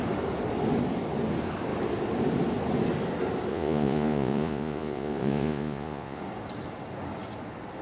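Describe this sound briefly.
A train running by on the tracks: a steady rumble with wheel clatter.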